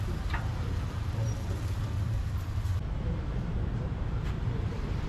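Steady low rumble of street traffic with general street noise.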